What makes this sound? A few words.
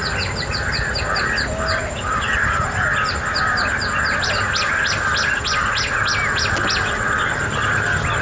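bird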